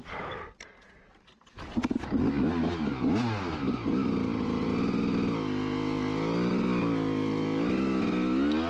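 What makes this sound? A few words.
motorcycle engine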